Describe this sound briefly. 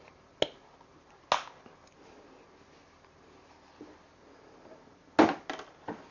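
Sharp knocks and clicks of objects being handled on a kitchen counter.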